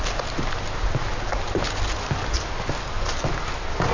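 Footsteps walking on the wooden plank deck of a covered bridge: an uneven run of short knocks, a few a second.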